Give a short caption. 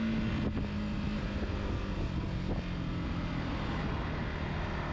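Car engine running on the move.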